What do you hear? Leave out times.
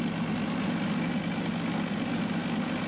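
Countertop blender motor running steadily at speed, grinding boiled chicken wings, orzo and chicken broth into a thick paste.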